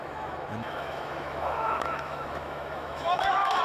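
A cricket bat striking the ball: one sharp crack about two seconds in, over a low stadium background. About a second later a crowd starts shouting and cheering as the shot runs to the boundary.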